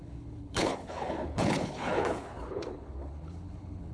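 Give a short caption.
Shotguns firing at clay targets: about six loud blasts at irregular intervals, each with a ringing echo tail, plus a quick pair of lighter shots just before the last loud one.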